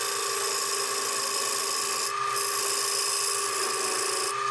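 Wood lathe running with a steady whine while a gouge cuts into a large spinning wooden blank, a rough scraping hiss of wood being peeled away as shavings. The cutting hiss breaks off briefly about two seconds in and eases near the end.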